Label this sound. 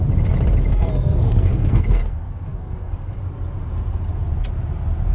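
rumble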